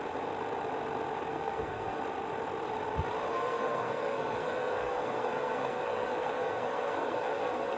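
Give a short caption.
RC model boat's DC 775 electric motor whining, driving a four-blade stainless propeller.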